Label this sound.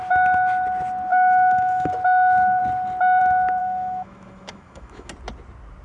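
car warning chime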